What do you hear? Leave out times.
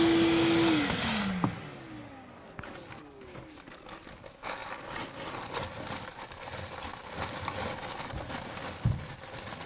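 Shop vac running steadily and sucking up sheetrock dust and chips, with ticks and rattles of debris going up the hose.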